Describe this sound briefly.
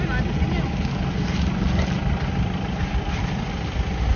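A motor vehicle engine idling steadily, a low constant rumble with a faint steady hum above it.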